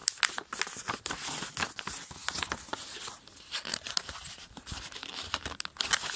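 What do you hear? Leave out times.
A sheet of A5 copy paper being folded by hand into a paper airplane: irregular rustling and crinkling, with many sharp clicks as folds are pressed flat against the table.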